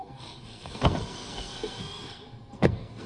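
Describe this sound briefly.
Flat-pack floor panels being set into the van floor, knocking into place several times.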